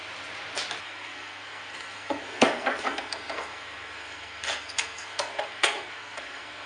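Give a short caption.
Hand file rasping on the spring-steel jaws of a pair of tongs clamped in a bench vise.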